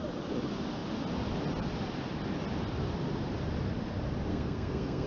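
Whitewater rapids rushing, a steady loud wash of water close around the raft.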